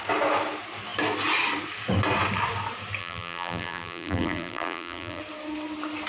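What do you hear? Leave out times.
Steel slotted spoon scraping and knocking against a kadai as cutlets are lifted out of hot deep-frying oil, with the oil sizzling underneath. The strokes come in an irregular series.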